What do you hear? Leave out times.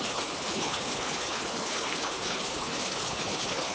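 Steady rain falling, an even hiss of many drops without thunder.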